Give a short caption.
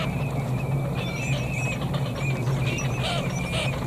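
Ducks calling from the water: short, wavering high calls repeat throughout, with a few louder rasping calls, over a steady low hum.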